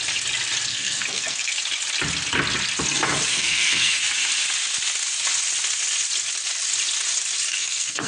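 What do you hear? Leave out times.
Pre-soaked rice frying in hot butter: a steady sizzle, with the irregular scrapes and knocks of a wooden spatula stirring it in a metal pot.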